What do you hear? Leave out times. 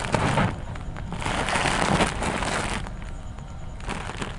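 Clear plastic packaging crinkling and rustling as hands unwrap and handle it. The sound is irregular and crackly.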